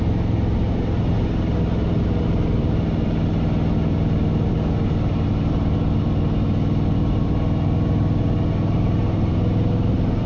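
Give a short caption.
Harley-Davidson Fat Boy Lo V-twin engine and exhaust running steadily while the motorcycle cruises along at road speed.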